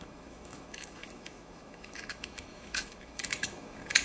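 A few faint, sharp clicks and taps, sparse at first and more frequent in the second half, the loudest about three seconds in and just before the end.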